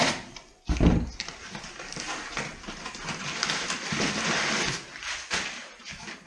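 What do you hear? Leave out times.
Small cardboard boxes being handled and opened.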